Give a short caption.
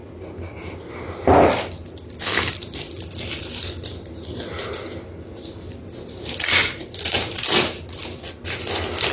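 Plastic packaging crinkling and rustling as it is handled and pulled off a product, in irregular bursts, with three short, sharp, louder noises.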